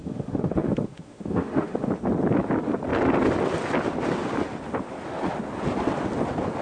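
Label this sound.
wind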